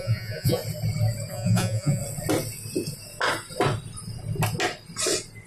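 Steel slotted spoon clinking and tapping against the rim of a steel pot of frying oil as fried samosas are scooped out: a string of irregular sharp metallic clicks, loudest about halfway through. Under them runs a faint sizzle of hot oil.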